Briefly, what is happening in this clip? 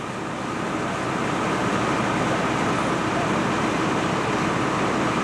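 Fire truck engines running steadily on the fire ground, a loud continuous drone.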